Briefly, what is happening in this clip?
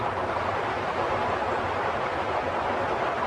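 Running water: a steady, unbroken rush with no separate splashes or drops.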